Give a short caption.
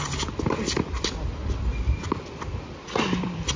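Tennis rally on a hard court: sharp racket-on-ball strikes.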